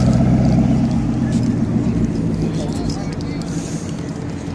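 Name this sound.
car engine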